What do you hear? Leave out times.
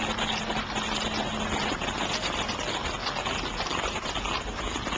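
Many shod horse hooves clip-clopping on a paved street, a dense, irregular clatter of hoofbeats from a group of horses walking together.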